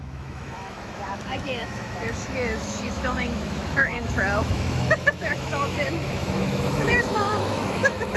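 Indistinct voices of people greeting and chatting, including a high child's voice, over the low steady hum of a car engine running. A couple of sharp knocks come about five seconds in.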